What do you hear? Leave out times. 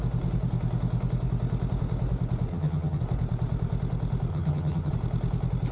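Motorcycle engine running while the bike is ridden.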